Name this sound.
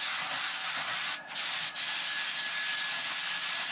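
spray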